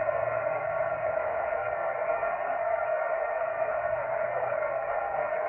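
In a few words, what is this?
radio transceiver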